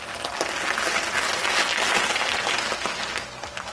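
Recumbent bicycle tyres crunching over gravel as the bike rides past close by: a dense crackle that swells to its loudest about two seconds in, then fades.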